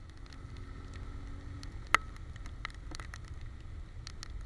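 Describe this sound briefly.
Steady low rumble of wind and engine from a motorcycle riding through rain.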